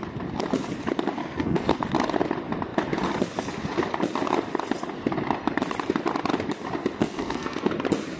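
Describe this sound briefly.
Many fireworks going off at once: rockets bursting and firecrackers banging and crackling in a dense, unbroken barrage.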